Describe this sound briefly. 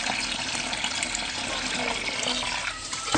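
Tap water running in a steady stream into a plastic bowl of rice, splashing on the water and grains.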